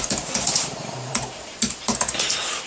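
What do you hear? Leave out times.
Typing on a thin, low-profile wired computer keyboard: quick runs of light key clicks broken by short pauses.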